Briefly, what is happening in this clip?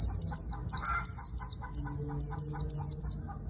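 White-eye singing its rapid 'líu' warble.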